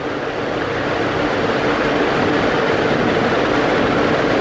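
Steady mechanical droning noise, like a motor running, growing gradually louder.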